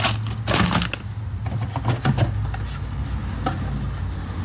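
Parts being lifted out of cardboard packaging: a few light knocks, clicks and rustles of a small card box and a red plastic part, the sharpest knock about a second in, over a steady low hum.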